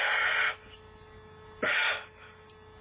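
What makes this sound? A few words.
breathing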